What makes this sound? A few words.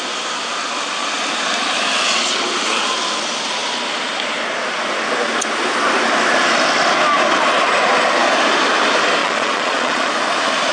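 traffic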